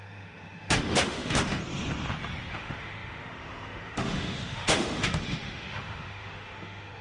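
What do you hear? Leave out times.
M109 self-propelled howitzer firing.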